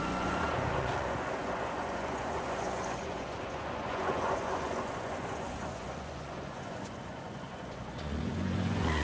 De moto pela cidade entre transito e obras | By motorcycle through the city between traffic and works
Sons do Caminho. De moto-taxi pela cidade. Motor, calor, sol. Trânsito, carros, motos, caminhão. Cidade, asfalto, freio.
Gravado em Belém, Pará, Amazônia, Brasil. Gravação parte do projeto Banco Sonoro Amazônico. Em mono com Zoom H6.
// projeto Banco Sonoro Amazônico
Ao utilizar o arquivo, fazer referência ao Banco Sonoro Amazônico.
Autor: José Viana
Ano: 2022
Way Sounds. By motorcycle taxi around the city. Engine, heat, sun. Traffic, cars, motorcycles, truck. City, asphalt, curb.
Recorded in Belém, Pará, Amazon, Brazil. Recording part of the Banco Sonoro Amazônico project. In stereo with Zoom H6.
// Amazon Sound Bank project
When using the file, make reference to Banco Sonoro Amazônico.
Year: 2022
carros, cidade, city, deslocamento, engine, landscape, maquina, moto, motor, motorcycle, paisagem, speed, transformacao, transformation, transit, transito, velocidade